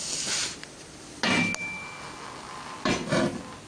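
Metal parts clanking while being handled: a light scraping at the start, then a sharp metal-on-metal knock about one and a half seconds in that rings briefly, and a second knock about three seconds in.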